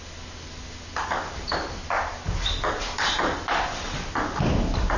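Table tennis ball clicking back and forth between the rackets and a Donic table in a rally, starting about half a second in, two to four clicks a second. One heavier low thump comes near the end.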